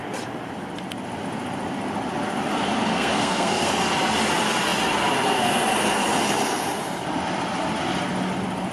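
Double-decker city bus driving past on a street over steady traffic noise, its engine and tyres swelling to a peak in the middle and then fading.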